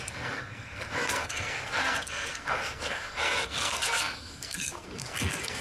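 Quick, heavy breathing: short sharp breaths in and out, about one every two thirds of a second.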